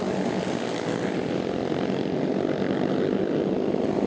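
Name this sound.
motorcycle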